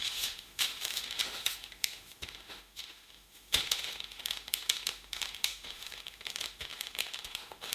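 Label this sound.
parchment paper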